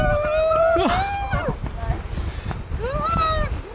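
Young men whooping in long, held yells: one drawn-out yell for about a second, a falling cry after it, and a shorter rising-and-falling whoop near the end.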